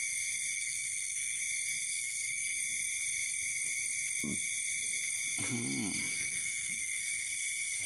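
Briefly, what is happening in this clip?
A steady night chorus of crickets and other insects, several high pitches layered without a break.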